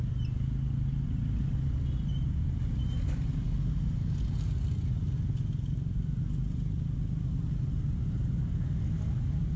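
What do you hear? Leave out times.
Street traffic: small motorcycles and a three-wheeled bajaj passing, over a steady low rumble, with a few short high chirps.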